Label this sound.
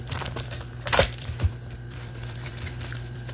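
plastic wrap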